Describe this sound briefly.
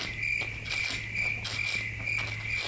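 Cricket chirping.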